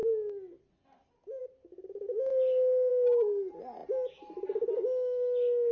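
Puter pelung, a long-voiced domestic collared dove (Barbary dove), cooing. About three coo phrases, each a short opening note and a rapid rolling trill, then a long drawn-out note that drops in pitch at its end.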